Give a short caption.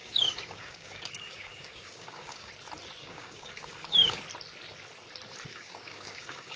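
Garden water feature trickling steadily, with six short, loud chirps from a house sparrow, each a quick falling note.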